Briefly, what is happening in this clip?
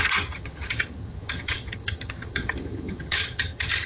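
Small diecast metal toy cars clinking and clicking against each other and their box as they are handled. The knocks are sharp and irregular, scattered throughout.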